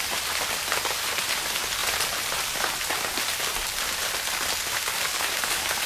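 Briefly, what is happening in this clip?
Steady rain falling on a tent, many small drop impacts blending into an even hiss with no letup.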